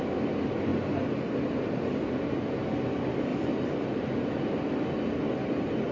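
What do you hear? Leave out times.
Steady running noise from inside an Alstom R160A New York City subway car.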